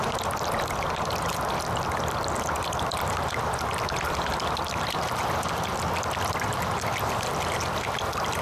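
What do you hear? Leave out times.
Steady trickle of running water, with many small irregular drips and clicks over it.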